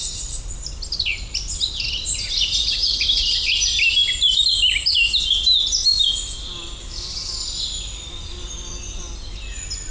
Eurasian Blackcap, Common Chaffinch, Blackbird, Robin, juvenile Great Tit.
3 June, 09:55